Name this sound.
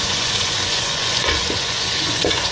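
frying food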